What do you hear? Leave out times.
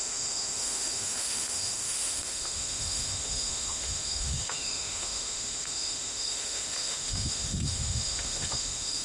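Steady chorus of insects in a grassy field: a fast, even, high-pitched pulsing trill that runs without a break. A few sharp clicks and low knocks stand out over it now and then.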